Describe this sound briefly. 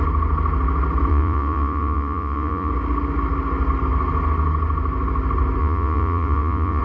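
Bearhawk light aircraft's piston engine and propeller running steadily.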